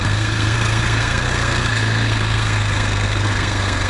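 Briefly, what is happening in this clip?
Motorcycle engine running steadily at low revs.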